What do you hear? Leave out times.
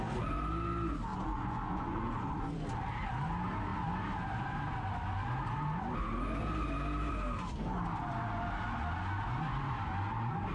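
Inside the cabin of a 700 hp Toyota Supra drift car: the engine revs rise and fall over and over while the tyres squeal steadily through long slides.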